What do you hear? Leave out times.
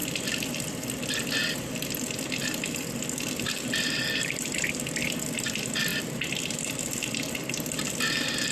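Tap water running steadily through a faucet water aspirator that pulls the vacuum for a filter flask.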